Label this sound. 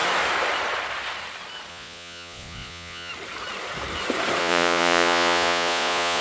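ocean waves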